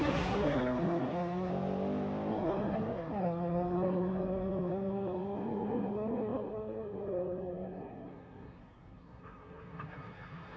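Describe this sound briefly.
Aston Martin Vantage engine accelerating hard through the gears.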